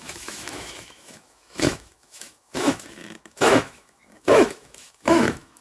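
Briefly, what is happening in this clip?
Knocks and scrapes of handling as plastic-wrapped spools of baler twine are shifted.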